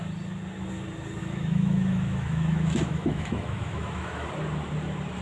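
A motor vehicle engine running steadily with a low hum that swells about one and a half seconds in. Three short metallic knocks come a little after the middle, from work at the wheel.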